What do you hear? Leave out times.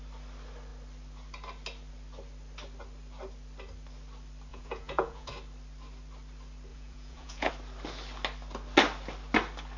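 Light metal clicks and clinks as small metal drive cranks are handled and slid onto the axle ends of a model steam locomotive.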